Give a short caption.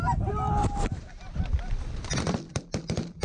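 A large flock of Canada geese honking continuously as they come in to the decoys.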